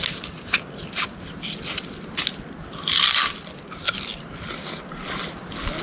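A stalk of sugar cane being bitten and torn at with the teeth: a string of sharp, separate crunches and cracks, with the loudest and longest tearing crunch about three seconds in.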